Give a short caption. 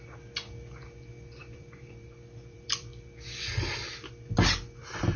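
Soft chewing with small clicks.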